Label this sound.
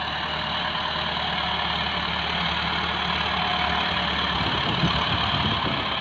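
tractor engine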